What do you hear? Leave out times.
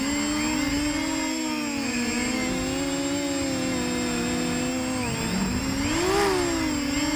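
Brushless motors and propellers of a Versacopter 280 quadcopter whining in flight, heard from on board the craft, several pitches shifting with the throttle.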